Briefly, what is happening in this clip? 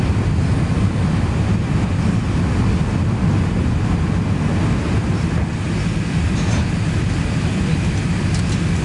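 Steady cabin noise inside a climbing Airbus A380: a deep, even rumble of the engines and rushing air.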